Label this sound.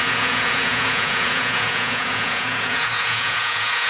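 cordless drill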